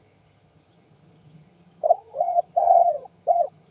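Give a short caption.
Male spotted dove cooing.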